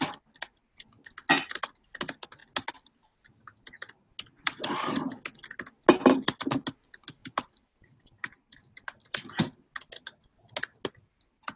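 Typing on a computer keyboard: irregular runs of keystroke clicks, with a short burst of noise about four and a half seconds in.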